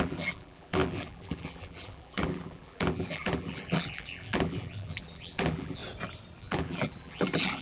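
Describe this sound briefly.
Cleaver chopping through raw chicken on a wooden chopping board.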